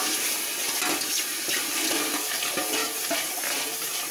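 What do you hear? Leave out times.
Red-hot steel plunged into a tub of water to quench it for case hardening.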